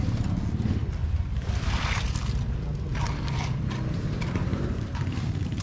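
Engine-driven concrete mixer running steadily, with a scrape about two seconds in.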